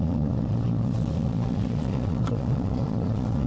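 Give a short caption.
Toyota diesel engine tuned to about 300 hp, heard from inside the cabin, pulling under about three-quarter throttle. It runs low and steady.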